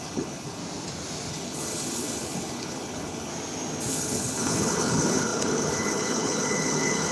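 Southern Class 377 Electrostar electric multiple unit pulling out of the platform. Its running noise grows louder about four and a half seconds in as it gets moving, with a steady high whine over the rumble.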